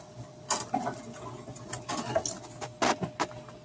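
Light, irregular clicks and ticks of a wire rat cage's bars as pet rats clamber on them, with the sharpest pair about three seconds in.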